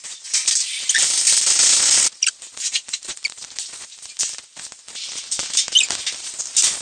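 Fingers picking at and peeling flakes off a painted board: many small scratches and crackles, with one longer rasping peel between about a half and two seconds in.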